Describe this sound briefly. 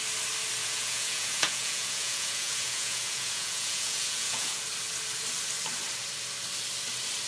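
Cubed sirloin steak and sliced mushrooms sizzling in hot avocado oil in a skillet on high heat, stirred with a spatula.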